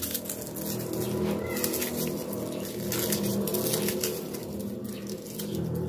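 A kitchen knife chopping on a thick wooden board: a sharp knock at the start, then irregular taps. A steady low hum runs underneath.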